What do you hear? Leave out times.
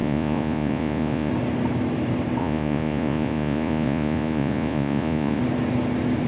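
Steady drone of a steamship's running machinery, with a constant low hum at one pitch and no change in level.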